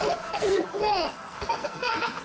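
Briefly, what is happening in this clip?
A baby laughing hard, with repeated giggles and belly laughs.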